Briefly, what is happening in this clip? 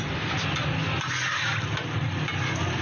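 Cooking oil sizzling on a hot flat-top griddle as it is squirted on from a squeeze bottle, over a steady low rumble, with a few sharp clicks.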